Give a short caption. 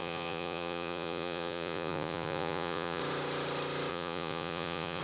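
Gas-engine pressure washer running steadily under load, with the hiss of its high-pressure water jet striking the house siding.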